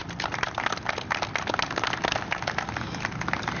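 Audience applauding: many quick, overlapping hand claps.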